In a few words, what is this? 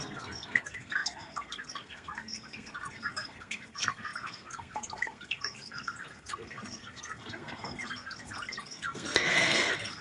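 colored pencil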